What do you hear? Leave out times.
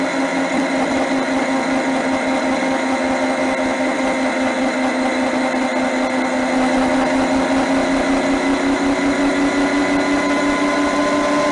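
Yamaha MT-09's three-cylinder engine running at steady cruising revs while riding.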